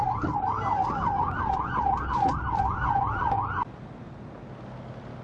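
A siren in a fast yelp, its pitch rising and falling about three times a second over a low rumble. About three and a half seconds in it cuts off suddenly, leaving only a faint steady hiss.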